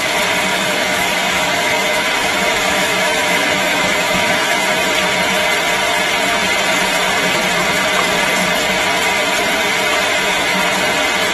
Sound effects > Objects / House appliances
A sink faucet turning on, running and turning off. Airy hiss left and water run right.